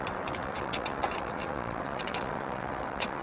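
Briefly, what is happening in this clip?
Many small, irregular metallic clicks and taps as an adjustable wrench works the brass nut on a pool light's clamp band, drawing the clamp tight around the light's face ring. Steady outdoor background noise runs underneath.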